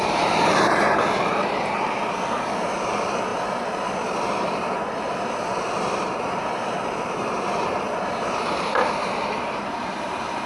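Handheld blowtorch flame hissing steadily as it is played along a strip of wood to scorch and age it, swelling briefly about half a second in. A single sharp click comes about eight and a half seconds in.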